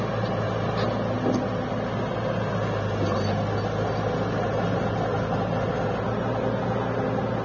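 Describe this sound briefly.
Caterpillar hydraulic excavator's diesel engine running close by with a steady, heavy low hum, working under load as it puffs black smoke from its stack.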